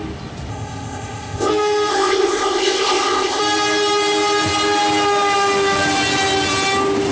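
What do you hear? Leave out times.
CC 201 diesel locomotive's air horn blowing long blasts.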